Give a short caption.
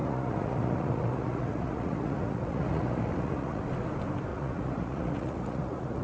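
Cabin sound of a 2019 Suzuki Dzire AGS under way at expressway speed: steady engine and tyre noise, with the engine note rising as the car picks up speed a couple of times.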